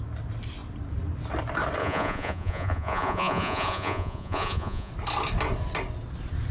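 Hand ratchet wrench with a 14 mm socket clicking in short, irregular runs as a bolt is worked loose.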